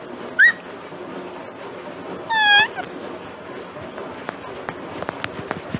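Domestic tabby cat meowing: a short rising call about half a second in, then one longer meow around two and a half seconds in that falls in pitch at its end. A few faint clicks near the end.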